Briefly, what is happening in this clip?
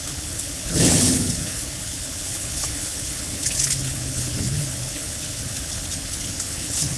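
Injured Sri Lankan elephant lying on its side, breathing.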